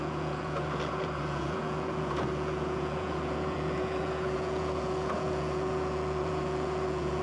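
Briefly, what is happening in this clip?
JCB 140 tracked excavator's Cummins diesel engine running steadily under working load while it digs.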